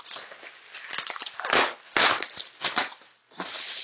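Packaging being handled and pulled open by hand: irregular crinkling and crackling, with a few louder crunches about two seconds in and a short rip near the end.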